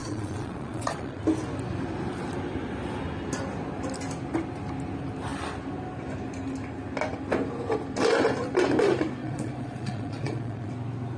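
Aluminium pressure cooker and steel bowl clattering as pieces of mutton are put in and the lid is fitted. There are scattered knocks, then a burst of loud metal clanks between about seven and a half and nine and a half seconds in.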